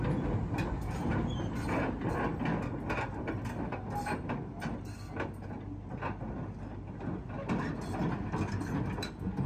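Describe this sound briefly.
Hitachi ZX120-5B tracked excavator's diesel engine running steadily while its steel tracks clank and knock as it drives down off a steel trailer deck and ramps.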